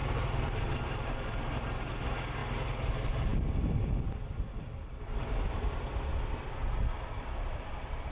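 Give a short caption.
Allis-Chalmers G's small rear-mounted four-cylinder Continental gasoline engine running steadily.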